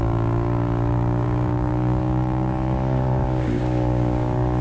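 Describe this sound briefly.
Apollo RFZ 125cc pit bike's single-cylinder four-stroke engine running at high, nearly steady revs on a top-speed run. The engine note dips briefly a few times.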